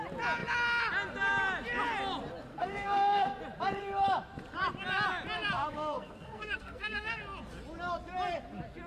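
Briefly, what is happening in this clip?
Several high-pitched voices shout and call out in quick succession during rugby play, with no clear words among them.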